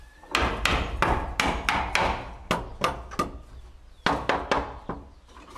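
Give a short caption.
Hammer blows, in bursts of several quick, irregular strikes separated by short pauses.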